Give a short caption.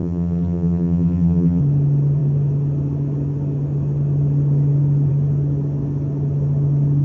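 Turboprop aircraft's propeller and engine drone heard from inside the cabin.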